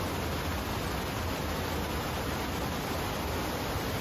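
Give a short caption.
Water rushing steadily up the ramp of an indoor surf simulator's artificial standing wave, an even, unbroken rush of flowing water and spray.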